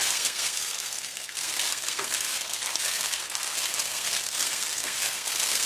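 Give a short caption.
Plastic oven cooking bag crinkling and rustling as it is handled with chuck roast being worked down inside it. The crinkling runs almost without a break.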